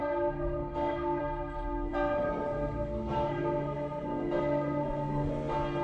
Dehrn, funeral, church bells
wed 06.08.2008, 14:45
funeral church bells in little village Dehrn